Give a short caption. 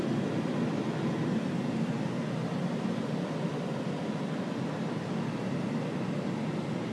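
Steady airliner cockpit noise in flight, the rush of airflow and engines, with the aircraft descending on approach.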